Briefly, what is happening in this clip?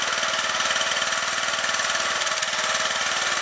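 Snapper LT11 riding lawn tractor's small gasoline engine running steadily at a constant speed.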